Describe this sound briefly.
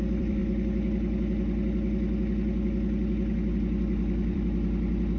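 2009 Dodge Ram 1500's 5.7-litre Hemi V8 cold-started.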